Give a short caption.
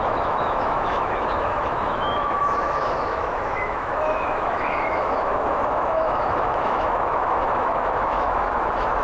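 Small birds chirping and singing in short scattered calls over a steady background rush of outdoor ambience.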